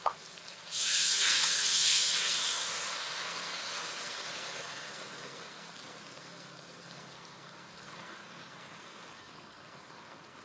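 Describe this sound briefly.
Giant river prawns frying in a wok, with a metal spatula scraping and clinking against the pan.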